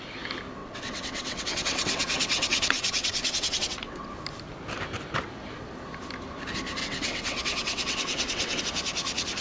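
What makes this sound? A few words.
brush rubbing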